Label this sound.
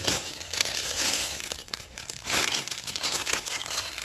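packaging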